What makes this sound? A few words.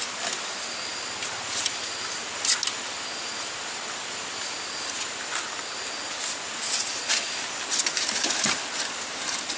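puppies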